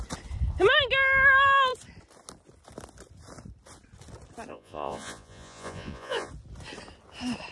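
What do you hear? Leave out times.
Footsteps crunching on snow-crusted pasture at a steady walking pace.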